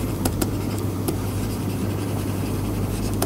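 Stylus writing on a pen tablet: faint scratches and a few light taps of the pen tip, over a steady low hum.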